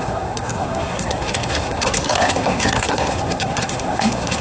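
Scattered clinks and sharp knocks of armour, shields and rattan swords as two armoured SCA fighters move and spar, the loudest knock about two and a half seconds in.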